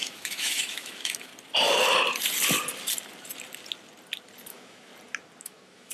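Dry grass and fallen leaves crackling and rustling as the deer carcass is handled and boots shift in the brush, with scattered small snaps. A louder breathy rush about one and a half seconds in.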